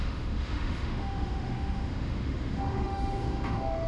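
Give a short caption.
TTC Line 2 subway train running.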